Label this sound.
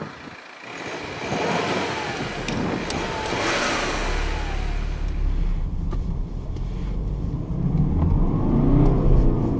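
car engine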